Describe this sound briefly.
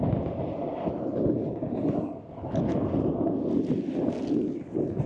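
Snowboard riding downhill: the board's edges and base scrape over the snow, with wind rushing over a body-worn microphone.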